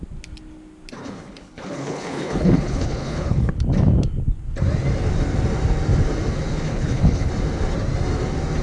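Winch motor starting about one and a half seconds in and running steadily under load, hauling a ride-on mower up loading ramps on its line, with a short break in the sound about four seconds in.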